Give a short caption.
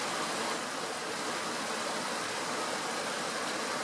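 Steady, even rushing noise with no bird calls.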